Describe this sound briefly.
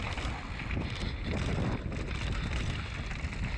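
Mountain bike riding down a dirt singletrack trail: rumble of the tyres on dirt and rattling of the bike over bumps, with wind buffeting the microphone.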